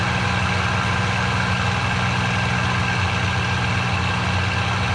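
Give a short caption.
P-51 Mustang's V-12 piston engine and propeller droning steadily in cruise flight, heard from inside the cockpit.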